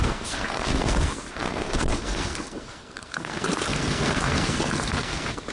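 Nylon fabric of a pop-up ice-fishing cube tent rustling and flapping as it is pulled and set up, with irregular low thumps of handling.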